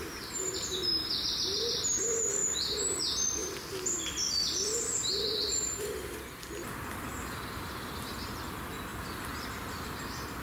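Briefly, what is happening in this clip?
Songbirds singing in quick high runs of notes, in three spells.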